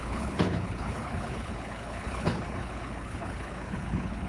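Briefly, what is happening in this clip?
Massey Ferguson tractor engine running while the Trima front loader's hitch picks up a bucket.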